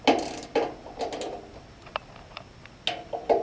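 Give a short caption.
Quarter-inch socket ratchet backing out the sheet-metal screw on a blower motor's run-capacitor mounting strap: a few short bursts of ratchet clicking.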